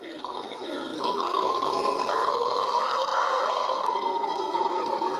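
Venezuelan red howler monkeys giving their morning howl: a loud, continuous, droning chorus that swells over the first second and then holds, wavering slowly in pitch.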